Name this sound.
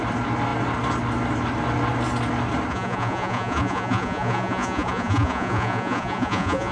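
stand mixer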